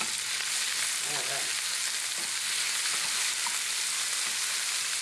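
Bell peppers frying in hot oil in a pan: a steady sizzle.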